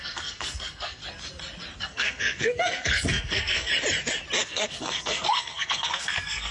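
A person laughing in a run of giggles and snickers, loudest from about one and a half seconds in to about five and a half seconds in.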